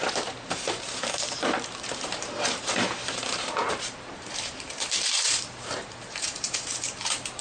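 Hands handling a polystyrene foam packaging tray and the plastic-wrapped parts in it: scattered clicks and taps, with two sharper knocks about one and two and a half seconds in, and a louder burst of rustling around five seconds in.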